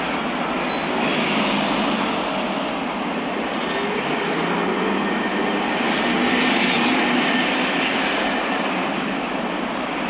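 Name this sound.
road traffic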